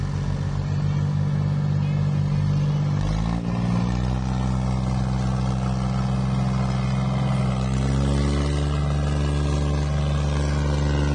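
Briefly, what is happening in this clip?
Diesel tractor engine labouring as it hauls a heavily loaded sugarcane trolley.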